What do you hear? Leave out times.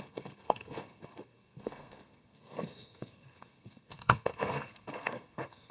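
Shoes scuffing and kicking through dry dirt, grit and ash on a rocky cave floor: a faint, irregular run of scrapes and knocks.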